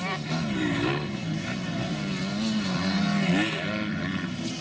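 Motocross bike engines revving, their pitch rising and falling as the throttles open and close.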